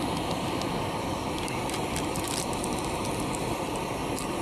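A steady low background rumble, with faint light ticks and a rustle about two seconds in as powder is tipped from a paper stick packet into a wooden kuksa cup.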